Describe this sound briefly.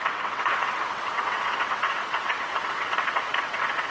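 Electrical arc on a high-voltage pylon: a steady crackling sizzle with many irregular sharp snaps, the sign of the line arcing over before the pylon fails.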